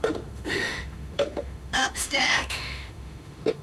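Plastic stacking cups set down on a concrete driveway, three sharp clacks, between strained breaths and short grunts of effort from a man stacking in a push-up position.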